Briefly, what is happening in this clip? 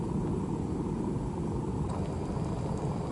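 Gas canister camping stove's burner running steadily under a pot. It is an even low rush with no breaks.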